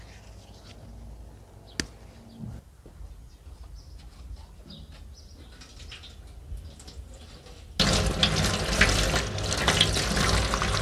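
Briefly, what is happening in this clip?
Tap water running hard into a stainless steel sink as young onions are rinsed under it by hand.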